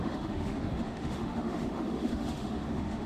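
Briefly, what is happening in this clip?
Boat's outboard motor running steadily, a low hum under steady wind and water noise.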